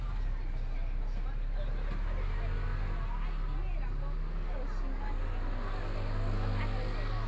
Wenlin Rd., Shilin Dist. - on the roadside
Standing on the roadside, Traffic Noise, Broadcast audio shop, The pedestrian, Binaural recordings, Zoom H6+ Soundman OKM II
Shilin District, Taipei City, Taiwan, November 2013